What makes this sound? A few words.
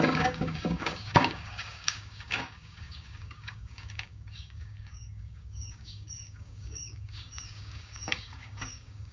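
animal squeaks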